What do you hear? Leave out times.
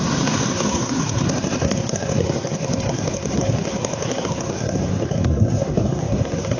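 Wind buffeting the microphone of a camera riding on a moving bicycle, with tyre and road rumble, as a steady loud rush.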